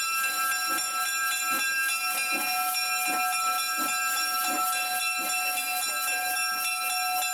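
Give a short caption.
2-8-0 Consolidation steam locomotive #610 hissing steam, with several steady high tones held over the hiss throughout.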